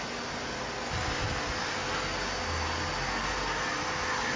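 Steady mechanical hum and whir, like a fan or air-conditioning unit running, with a faint steady tone in it and a few soft low thumps about a second in.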